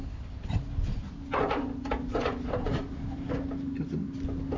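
A quick series of knocks and handling noises in a truck bed, with a steady low hum from about one and a half seconds in.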